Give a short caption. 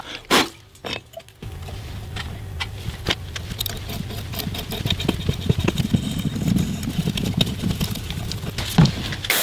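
Metalworking on a steel plate: scattered light taps and clicks as it is marked out in a bench vise.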